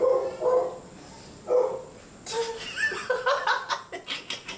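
Men laughing in short, yelping bursts, which come thick and fast from about halfway through.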